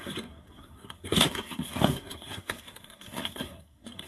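Plastic DVD cases clacking and shifting against each other and the cardboard as gloved hands rummage through a box, with a couple of louder knocks near the middle.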